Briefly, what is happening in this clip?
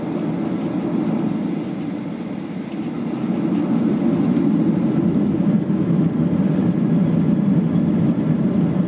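Jet airliner engines heard from inside the cabin over the wing.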